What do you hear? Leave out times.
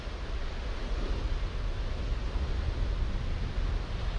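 Wind buffeting an outdoor camera microphone.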